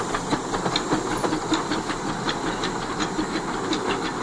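Miniature 15-inch gauge steam locomotive moving slowly over pointwork, its wheels clicking over the rail joints and crossover with a steady hiss of steam.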